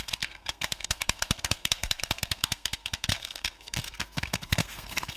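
Small plastic 15-number sliding puzzle with its tiles being slid and shuffled: a quick, irregular clatter of hard plastic clicks, several a second.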